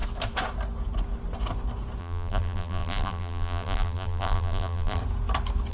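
Irregular small clicks and taps of a thin pry tool and fingertips against a laptop's plastic case and internal parts as the Wi-Fi antenna cables are worked free, over a faint steady hum.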